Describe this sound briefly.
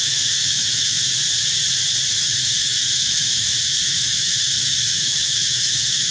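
Loud, steady insect chorus: an even high-pitched buzz that holds without a break, with a low rumble underneath.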